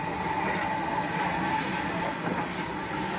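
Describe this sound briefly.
Steam train pulling out of a station: a steady hiss of steam throughout.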